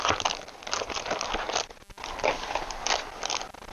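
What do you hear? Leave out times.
Clear plastic packet of paper pieces crinkling and crackling as it is picked up and handled.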